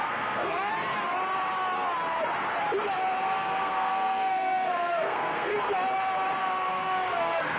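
A football commentator's goal call: a shouted, drawn-out "Gooool!" held in three long breaths of about two seconds each, each note sagging in pitch as the breath runs out, with stadium crowd noise behind.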